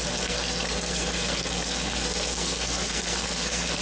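Cornmeal-breaded catfish nuggets freshly dropped into oil at 350°F, deep-frying with a steady sizzle and crackle of bubbling oil.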